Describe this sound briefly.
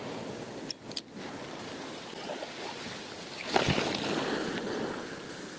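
Small waves washing onto a sandy shore: a steady hiss that swells and eases.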